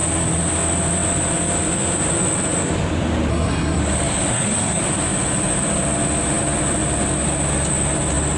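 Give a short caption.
Car engine and road noise heard from inside the cabin while driving: a steady drone.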